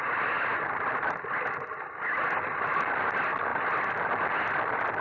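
Onboard sound of an RC off-road buggy driving over rough dirt and leaf litter: a steady rushing, scraping noise of tyres, drivetrain and air over the camera. It dips briefly twice, about a third of half a second in and around one and a half seconds in, and short high ticks are scattered through it.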